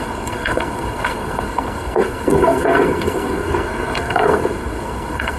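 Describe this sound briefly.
Foot massager being taken apart by hand with a screwdriver: scattered clicks, knocks and rattles of its plastic housing and parts.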